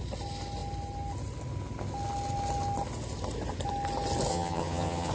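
Ambulance's two-tone siren, alternating between a lower and a higher tone about once a second, over the low rumble of vehicles rolling on gravel.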